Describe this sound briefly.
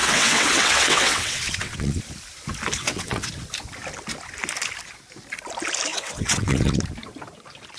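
Wind buffeting the microphone over sea water splashing as a hooked shark thrashes at the surface beside the boat.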